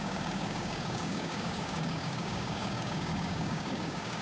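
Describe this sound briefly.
Diesel engine of heavy machinery idling steadily, a low even hum, with a couple of faint clicks.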